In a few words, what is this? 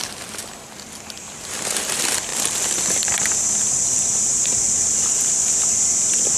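leaf litter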